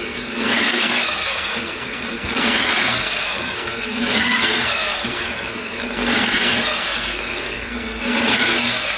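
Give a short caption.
Electric drill boring into glazed ceramic wall tile.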